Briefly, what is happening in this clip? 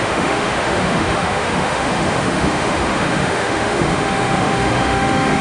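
Steady motor-vehicle engine and traffic noise.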